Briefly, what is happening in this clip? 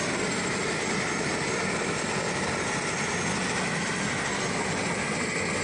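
Turbine helicopter running on the ground with its main rotor turning.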